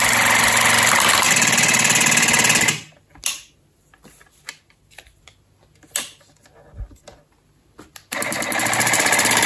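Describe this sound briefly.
Electric pump of a Housiwill countertop water flosser running with a steady motor buzz.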